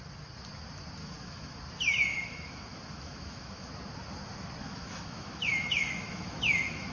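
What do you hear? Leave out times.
Infant long-tailed macaque crying.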